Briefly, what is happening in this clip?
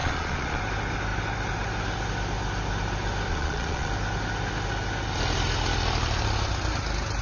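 Diesel engines of a JCB 3DX backhoe loader and a farm tractor running steadily, mostly around idle.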